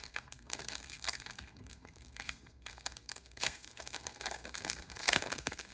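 Foil trading-card pack wrapper crinkling and tearing as it is peeled open by hand, in irregular crackles with louder rips about three and a half seconds in and again about five seconds in.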